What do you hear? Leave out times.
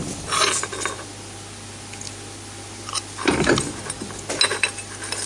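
No.4 hand fly press working on a 4 mm steel gate hinge.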